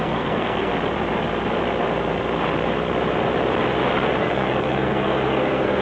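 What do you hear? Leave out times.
Diesel engine of a loaded Peterbilt log truck running steadily through loud exhaust stacks as the truck rolls down a gravel logging road. The engine note holds nearly constant, with small shifts in pitch.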